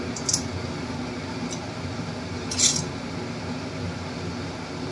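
A metal spatula clinks against an aluminium kadai of heating milk as pieces of jaggery are dropped in and stirred. There are a few short clinks, the loudest nearly three seconds in, over a steady low hum.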